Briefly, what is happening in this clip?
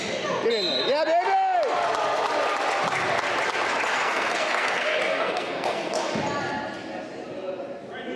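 Sounds of a youth basketball game in a gymnasium: a basketball bouncing on the hardwood court and indistinct shouts from players and spectators, echoing in the large hall.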